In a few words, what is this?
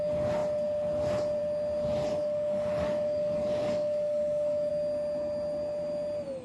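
vacuum cleaner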